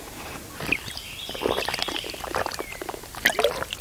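A person taking a drink: liquid sloshing in a container and swallowing, with a few small handling knocks.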